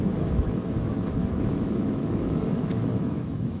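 Steady low rumble of a jet airliner passing overhead, with a brief faint click about three seconds in.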